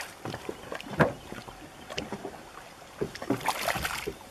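A hooked smallmouth bass thrashing and splashing at the surface beside a boat as it is grabbed by hand: several short splashes, the biggest about a second in and a cluster near the end.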